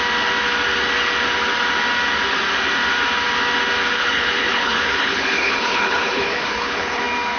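Glowforge Plus laser cutter running: a steady whir of its cooling fans together with an external exhaust fan, with several steady whining tones over the rushing air. It gets a touch quieter about two-thirds of the way through.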